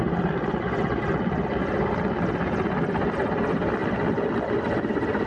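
Mi-17 military transport helicopter descending to land, its rotor and twin turboshaft engines running with a loud, steady, fast rotor beat.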